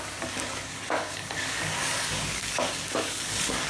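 Jeeraka samba rice sizzling as it is stir-fried in oil, being toasted before the water goes in. A wooden spatula scrapes through the grains and knocks sharply against the pot about five times.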